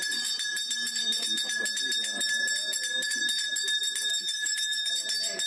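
Temple bell rung rapidly and without pause, its metallic ringing tones held steady under fast repeated strokes, over the murmur of a dense crowd of devotees.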